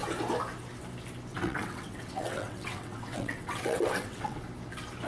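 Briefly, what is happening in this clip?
Water sloshing and splashing in a bucket as a plastic Fluval G3 canister filter part is swished around and rinsed in it. The splashes come irregularly.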